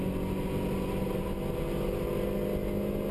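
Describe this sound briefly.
Race car engine heard from inside the cabin under hard driving.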